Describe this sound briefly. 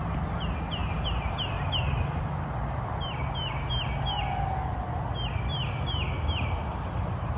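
A songbird singing repeated phrases of four or five quick, falling whistled notes, over a steady low rumble.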